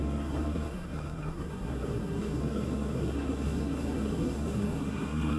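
Cruiser motorcycle engine running steadily as the bike rides at speed, its note rising near the end.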